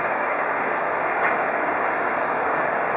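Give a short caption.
Steady, even hum of distant vehicle engines and traffic.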